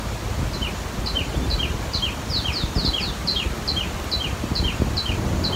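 A small bird singing a quick run of short falling chirps that alternate between a higher and a lower note, starting about half a second in and stopping near the end.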